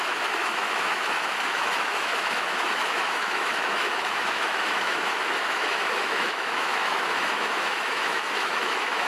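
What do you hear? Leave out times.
Dense, continuous splashing of a mass of milkfish thrashing and leaping in the shallow water of a pond as a seine net closes around them, like heavy rain on water.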